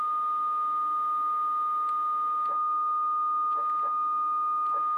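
Homemade CNC machine's stepper motors giving a steady, high-pitched whine at one pitch, with a few faint clicks, as the carriage is jogged into position over the tile.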